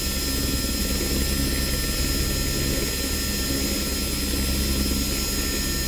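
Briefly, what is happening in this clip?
Interior of a helicopter in cruise flight: a steady low drone from the rotor and engine, with several steady high-pitched tones running over it.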